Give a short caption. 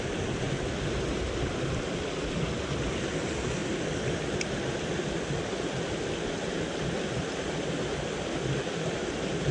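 Water of a small creek cascade rushing steadily over rocks.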